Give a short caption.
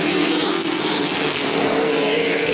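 Several stock-car engines racing in a pack around a short oval track.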